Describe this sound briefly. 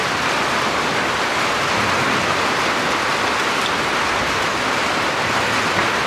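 Steady rain, an even hiss.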